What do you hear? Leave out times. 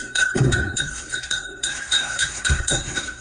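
Plastic cookie wrapper crinkling and tearing open, with sharp crackles and a few clinks of a spoon in a mug.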